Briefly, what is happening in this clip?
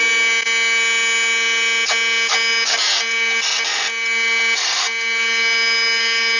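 Clicks, knocks and clatter of hand tools and metal pulleys being worked on a mower deck.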